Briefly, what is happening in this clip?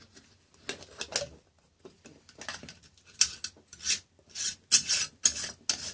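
A metal screw lid being turned down onto the threads of a glass jar. It makes short scrapes and clicks in irregular spurts with pauses between them.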